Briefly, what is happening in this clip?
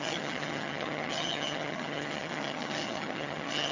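Diesel locomotives running steadily past on the line, with wheel squeal now and then.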